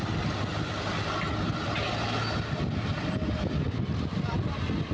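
Diesel engine of a loaded light dump truck running steadily as it drives off over a dirt track.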